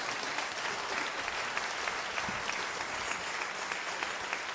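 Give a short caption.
Audience applauding.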